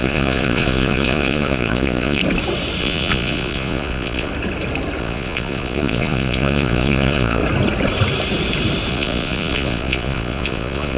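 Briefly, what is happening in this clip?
Scuba breathing underwater through a regulator.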